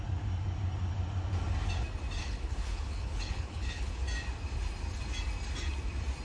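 Bangladesh Railway intercity train passing close by: a steady low rumble, with the coaches' wheels clacking rhythmically over the rail joints about three times a second from about two seconds in.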